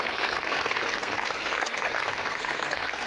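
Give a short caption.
Large audience applauding.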